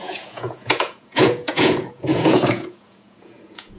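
Metal drive sled scraping and rubbing as it slides in a Mac Pro 1,1's hard-drive bay, in several bursts with small clicks, ending about three seconds in. A single faint click follows near the end.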